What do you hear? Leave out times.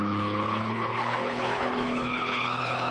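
Pickup truck doing a burnout.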